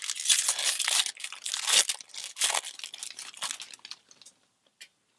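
Khans of Tarkir booster pack's foil wrapper being torn open and crumpled in the hands, a dense crackle that dies away about four seconds in, followed by a few faint ticks.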